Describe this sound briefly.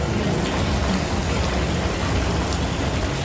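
Food in a soy-sauce gravy simmering in a frying pan on a gas stove, a soft, steady sizzle.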